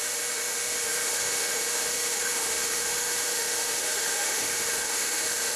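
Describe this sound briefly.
Electric stand mixer motor running steadily at speed, its beater spinning through cake batter in a stainless steel bowl, giving a constant hum.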